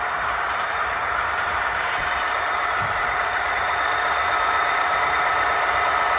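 Model diesel locomotive and its loaded coal cars running on the layout track: a steady mechanical running sound with a faint rattle, getting a little louder as the train comes closer.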